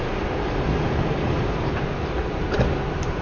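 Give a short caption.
Car engine running close by in the street.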